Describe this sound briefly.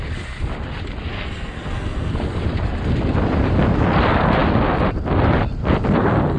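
Wind rushing over an action camera's microphone during a fast mountain-bike descent, mixed with the rumble and rattle of the bike's tyres rolling over a dirt and leaf-covered trail.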